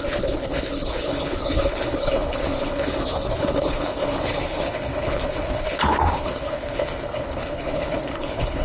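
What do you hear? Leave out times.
Sprouts masala simmering in an aluminium pressure cooker as soaked basmati rice is tipped in, giving a steady wet bubbling. There are two sharp knocks.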